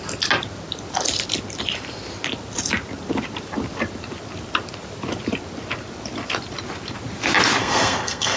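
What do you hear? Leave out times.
Close-miked chewing of raw sashimi: faint wet mouth clicks and smacks.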